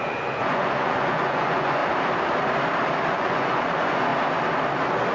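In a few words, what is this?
noise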